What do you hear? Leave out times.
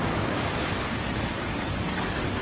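Ocean waves breaking and washing up a sandy beach: a steady rushing surf.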